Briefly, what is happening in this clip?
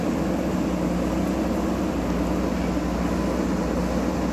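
JCB backhoe loader's diesel engine running steadily at a constant pitch, heard from close by.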